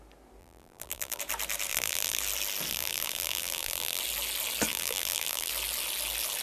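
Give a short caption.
Electromagnetic flip-dot display clattering as its pixels flip while it plots a signal.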